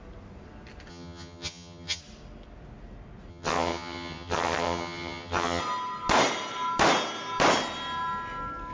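Six pistol shots fired one after another, slowing slightly from under a second apart, each echoing in an indoor firing range and leaving a ringing tone behind. Two light metallic clicks of the pistol being handled come a couple of seconds before the first shot.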